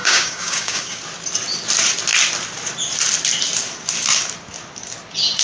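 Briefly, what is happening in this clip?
Sweet corn husk leaves being torn off the ear by hand.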